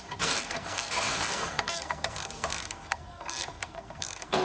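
Ratchet wrench clicking as the oil pan drain plug is unscrewed to drain the engine oil, with a louder burst of noise near the end.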